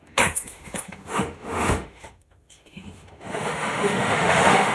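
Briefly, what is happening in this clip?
Handling noises: irregular rustling, scraping and knocking as things are moved about, with several longer stretches of scraping and rustling.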